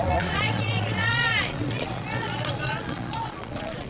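Players and spectators shouting and calling out at a softball game, with several overlapping shouted calls, one long one about halfway through. A low steady hum sits under them and stops shortly before the end, and a few sharp clicks cut through.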